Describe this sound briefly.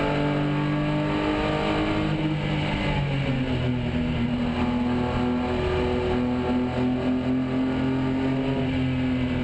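BMW 328i race car's straight-six engine heard from inside the cockpit at full racing pace. The engine note climbs under acceleration, drops sharply at upshifts and falls more gradually as the car slows for corners, several times over.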